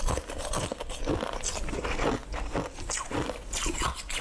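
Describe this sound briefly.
A person biting and chewing chunks of hard white crushed ice close to a clip-on microphone: a continuous run of sharp crunches and cracks.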